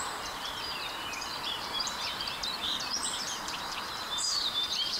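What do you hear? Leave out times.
Several songbirds singing in spruce woodland.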